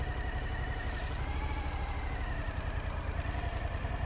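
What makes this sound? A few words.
motorcycle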